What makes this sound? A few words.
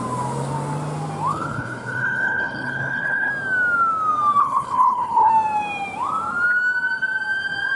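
siren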